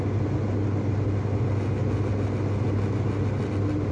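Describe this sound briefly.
Mistral Style 5 250 mm exhaust fan running steadily: a constant rush of air over a strong low motor hum.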